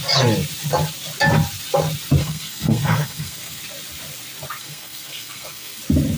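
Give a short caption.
Metal spatula stirring and scraping in a wok of spice paste and broth on a portable gas stove.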